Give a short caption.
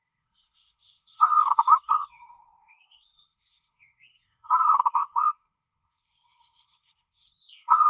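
Zebra dove (perkutut) cooing.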